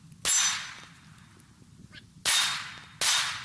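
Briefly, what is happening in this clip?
Five shots from a Hi-Point C9 9mm pistol, fired at an uneven pace: two slow single shots.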